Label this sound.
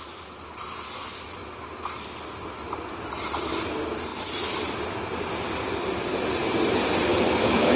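freight train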